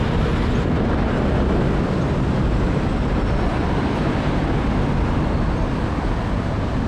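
Steady city street noise: road traffic passing on a busy downtown street.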